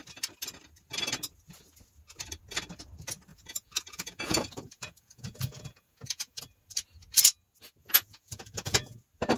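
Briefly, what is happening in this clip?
Metal parts of a telescope mirror cell, steel triangles and aluminium bars, clinking and knocking as they are handled and fitted together on a wooden table: irregular clicks and clatters with a few quiet pauses.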